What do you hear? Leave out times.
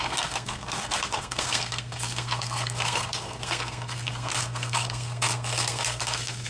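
Small scissors snipping through a magazine page in short, irregular cuts, the paper rustling and crinkling in the hands between snips. A steady low hum runs underneath.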